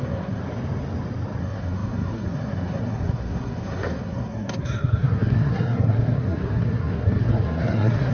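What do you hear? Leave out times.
Vintage Milan Class 1500 'Ventotto' trams running past on street rails.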